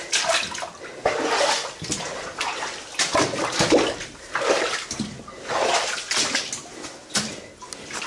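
People wading through shallow water, each step splashing and sloshing in a steady walking rhythm.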